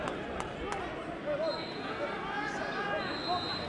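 Voices and chatter in a large, echoing hall, with three sharp knocks in the first second and a thin, steady high tone later.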